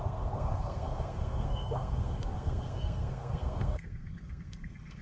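Outdoor bush ambience: faint bird calls over a low rumble. About three and a half seconds in it cuts to a quieter scene with a rapid, even ticking and a few sharp clicks.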